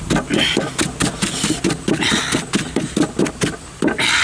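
Pestle pounding chopped chilies in a stone mortar: rapid, even strikes, about four or five a second.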